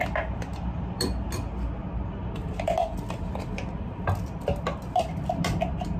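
A metal spoon scraping blended chili paste out of a plastic mini-chopper cup, clinking against the cup and the stainless steel mixing bowl: a dozen or so irregular sharp clinks, some with a short metallic ring.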